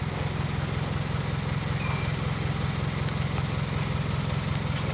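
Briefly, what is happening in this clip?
Truck engine idling steadily, a low even hum.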